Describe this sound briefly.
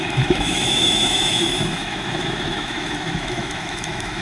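Scuba diver breathing through a regulator, heard through the underwater camera housing. Each breath has a short hiss as the demand valve opens on the inhale.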